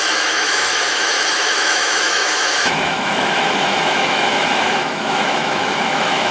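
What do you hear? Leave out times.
Steady hiss of a handheld gas torch's flame burning while an O1 tool-steel blade is heated in it for hardening.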